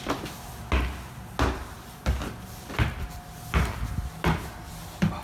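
Footsteps on hardwood stairs: a steady series of sharp steps, about three every two seconds.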